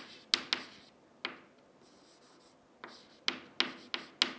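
Chalk writing numbers on a chalkboard: a run of sharp taps and short scratches as figures are written, in two bursts with a pause of about a second and a half between them.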